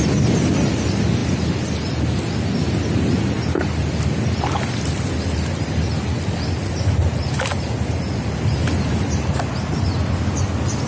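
Shallow swamp water sloshing and dripping around a wading man's legs as he hauls a float-lined fishing net out of the water by hand, strongest at the start. A single sharp click sounds about three and a half seconds in, with a few fainter clicks later.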